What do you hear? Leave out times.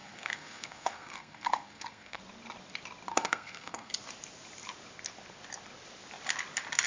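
A collie crunching and chewing dry kibble from a stainless steel bowl, in several bouts of crackling crunches with quieter pauses between them.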